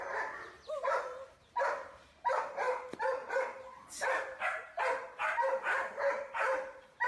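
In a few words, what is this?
dog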